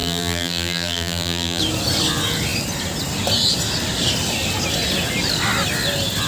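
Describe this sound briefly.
Rural outdoor ambience of small birds chirping throughout.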